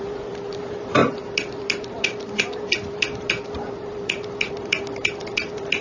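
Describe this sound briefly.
Wire cutters snipping thin silver wire into short pieces.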